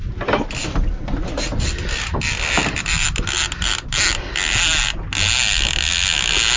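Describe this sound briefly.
Fishing reel under load from a hooked tope, its gears and ratchet clicking as line is worked.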